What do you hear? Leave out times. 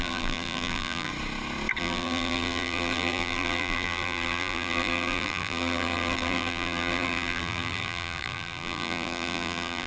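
Off-road motorcycle engine running on a rough dirt trail, its pitch rising and falling with the throttle.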